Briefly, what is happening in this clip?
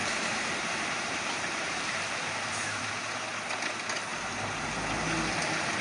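Tipper truck's engine running while its hydraulic hoist tips the dump bed to unload gravel, a steady mechanical rumble and hiss.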